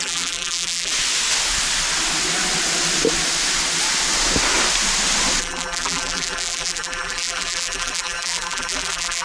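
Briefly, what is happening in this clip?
Steady hiss of water falling down an underground waterfall into a cave pit.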